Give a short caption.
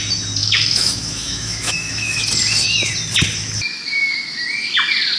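Forest ambience: a steady high-pitched insect drone with scattered bird chirps, and a few faint taps from hands working wet clay. The background shifts abruptly several times.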